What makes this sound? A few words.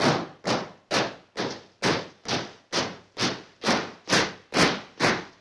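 footsteps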